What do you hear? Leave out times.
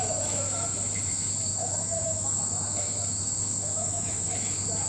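Marker pen squeaking and scratching on a whiteboard in short strokes while words are written, over a steady high-pitched whine and a low hum.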